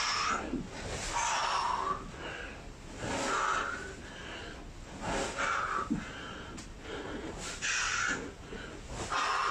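A man's sharp, hissing breaths out as he throws kicks into the air, about six in ten seconds with quieter breathing between.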